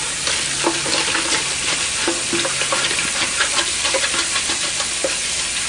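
Kitchen tap water running steadily onto a nonstick crisper tray in a stainless steel sink, with a silicone spatula lightly scraping baked-on residue from the tray's worn coating.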